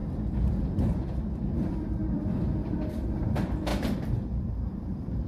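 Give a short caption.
Heritage electric tram running along street track, heard from its upper deck: a steady low rumble of wheels on rail, with a few sharp knocks and rattles.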